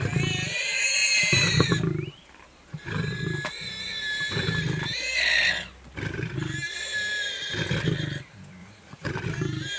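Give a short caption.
Warthog squealing in distress, being eaten alive by lionesses.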